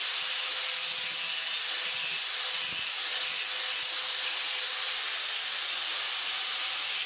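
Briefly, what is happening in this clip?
Small handheld power grinder running continuously against the metal of a fuel pickup, cleaning out the cut openings. It makes a steady, even grinding hiss with no pauses.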